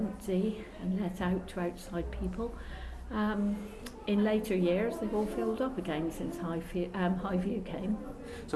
Interview with Heather, school TA
21 March 2011, 13:33